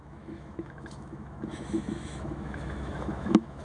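Footsteps on gravel as a person walks around a parked van, over a steady low rumble of wind on the microphone, with one sharp click about three and a half seconds in.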